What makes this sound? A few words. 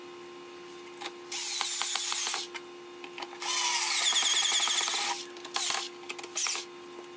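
screwdriver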